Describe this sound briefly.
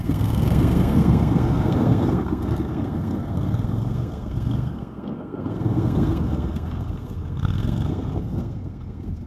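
Max Buffalo 6x6 amphibious ATV's engine running as the machine drives over rough ground.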